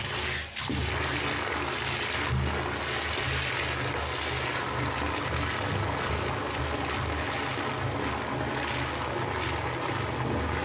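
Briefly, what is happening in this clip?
Bathtub filling from a running tap.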